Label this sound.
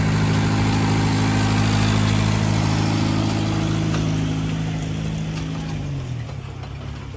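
train engine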